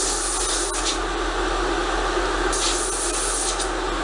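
Airbrush spraying in two hissing bursts of about a second each, over a steady hum.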